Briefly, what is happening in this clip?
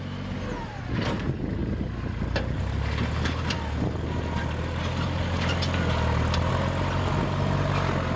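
Kubota L39 tractor's three-cylinder diesel engine running steadily.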